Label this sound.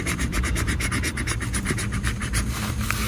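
scratch-off ticket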